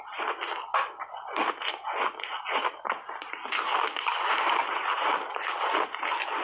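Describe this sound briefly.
Close-miked crunching and chewing of matcha-coated refrozen ice chunks: dense, irregular cracking crunches.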